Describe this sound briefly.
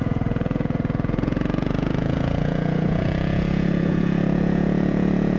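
Honda CRF250 Rally's single-cylinder engine pulling the motorcycle up a winding climb.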